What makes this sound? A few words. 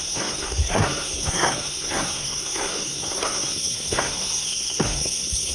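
footsteps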